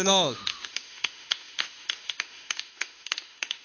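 Scattered hand claps from a small congregation answering a call to applaud: irregular sharp claps, several a second, thin rather than a full ovation.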